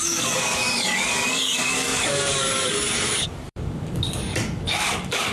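Cordless drill driving screws into wood. The motor whines for about three seconds with its pitch dipping and rising, then runs in several short bursts near the end.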